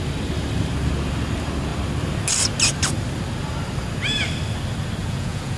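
Short animal calls over a steady low background rumble: three quick, harsh, hissy high calls about two and a half seconds in, then a brief high chirp made of several arching tones about a second later.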